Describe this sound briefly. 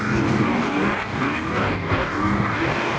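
Supercharged V8 monster truck engine, revving hard: a heavy rumble.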